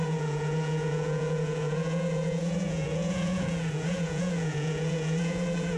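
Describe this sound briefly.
Onboard sound of a 5-inch FPV racing quadcopter's four brushless motors and propellers: a loud, buzzing whine whose pitch rises and falls with the throttle as it flies.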